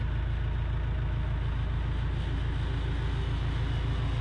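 John Deere 455G crawler loader's diesel engine idling, a steady low rumble with an even pulse.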